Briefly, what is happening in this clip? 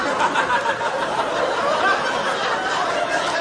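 A large audience laughing steadily, many voices overlapping.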